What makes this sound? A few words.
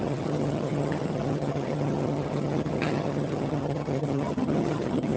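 escalator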